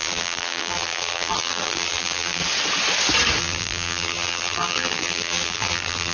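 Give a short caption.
Green chilies and pork slices sizzling in a large wok as a metal spatula stir-fries them.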